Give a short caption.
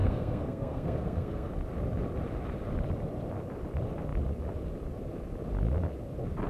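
Wind buffeting the microphone of a camera riding along on a mountain bike, a steady low rumble. A few knocks and rattles cut through it.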